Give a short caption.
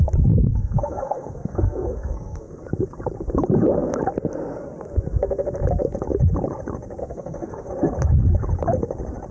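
Muffled underwater rumbling and gurgling with irregular knocks and bumps: water moving around a camera held underwater, and the camera being handled.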